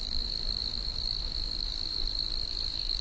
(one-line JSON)
{"date": "2022-04-14 15:45:00", "description": "The sounds of the Holla Bend National Wildlife Refuge\nRecorded with a Zoom H5", "latitude": "35.14", "longitude": "-93.08", "altitude": "104", "timezone": "America/Chicago"}